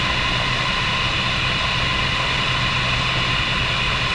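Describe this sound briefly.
Bell 430 helicopter's twin turboshaft engines and rotor running steadily: a constant high turbine whine over a broad rushing noise.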